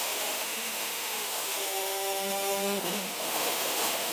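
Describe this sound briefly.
Quadcopter drone (DJI Mavic 2) propellers and motors heard from close underneath: a whining buzz of several tones that glide up and down as the motors change speed, over a steady rushing hiss.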